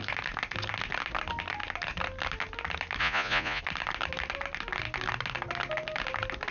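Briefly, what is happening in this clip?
Continuous fast typing on a NuPhy Gem80 mechanical keyboard fitted with an FR4 plate and silicone socket mount: a steady, dense stream of keystroke clacks without a break.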